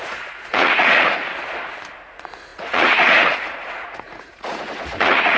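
Gunfire in a battle: three loud bursts about two seconds apart, each dying away over a second or so.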